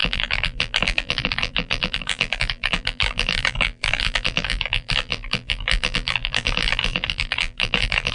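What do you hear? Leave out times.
Fast, continuous typing on a Royal Kludge S85 mechanical keyboard with Cloud switches and double-shot PBT Cherry-profile keycaps: a dense, unbroken stream of keystroke clacks.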